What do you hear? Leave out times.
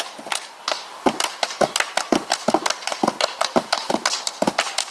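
Hand claps and body slaps from two people performing a clapping and slapping dance routine.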